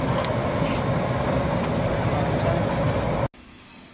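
Potato-processing machine running with a loud, steady mechanical hum and a held mid-pitched tone, with faint ticks. It cuts off suddenly about three and a half seconds in, leaving a much quieter background.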